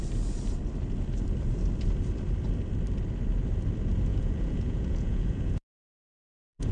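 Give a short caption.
Car driving on a snow-packed road, heard from inside the cabin: a steady low rumble of engine and tyres.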